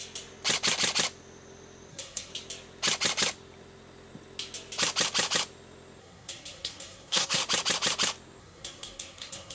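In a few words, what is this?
gun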